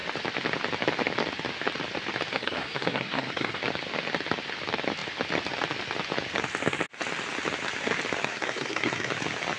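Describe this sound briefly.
Heavy rain pouring steadily onto flooded ground and standing puddles, a dense, even patter.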